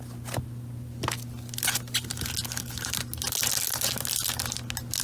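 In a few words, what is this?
card pack wrapper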